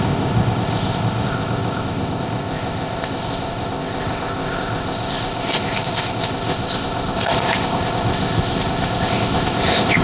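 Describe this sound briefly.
Insects buzzing in a steady high-pitched drone.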